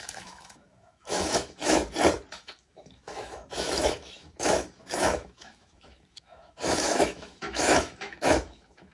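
A man slurping hand-rolled noodles in broth from a bowl: about ten loud, short slurps in clusters of two or three, starting about a second in.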